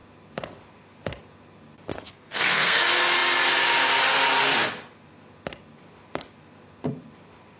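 A small electric motor switches on about two and a half seconds in, runs steadily for a little over two seconds and then cuts off. Sharp clicks come before and after it.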